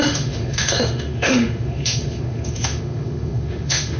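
Close-miked eating sounds: a string of irregular sharp clicks and smacks from a person eating seafood-boil food, over a faint steady low hum.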